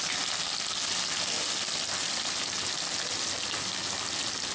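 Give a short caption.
Marinated katla fish pieces frying in hot mustard oil in a kadai: a steady, dense sizzle and crackle of spitting oil.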